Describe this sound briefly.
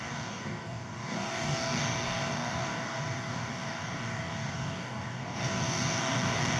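Electric hair clippers buzzing steadily while cutting hair.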